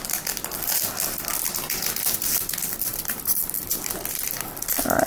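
Plastic wrapper of a baseball card pack crinkling and tearing as hands pull it open, in a rapid run of irregular crackles. The pack is a stiff one that doesn't open easily.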